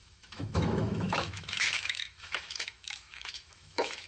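A desk drawer being searched: small objects clatter and rattle for a second and a half, followed by several light clicks.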